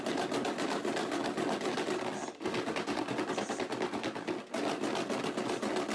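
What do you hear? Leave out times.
Numbered plastic ping-pong balls rattling inside a clear plastic tub being shaken hard to mix them for a draw.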